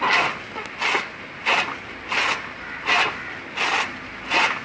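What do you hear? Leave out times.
Hand-cranked toka chaff cutter.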